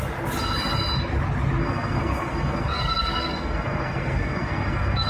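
Rotary rack oven running with a steady low rumble from its burner and fans, while its control panel buzzer gives a short high beep three times, about every two and a half seconds.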